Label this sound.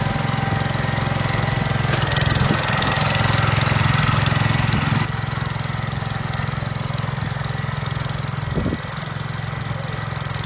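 snow blower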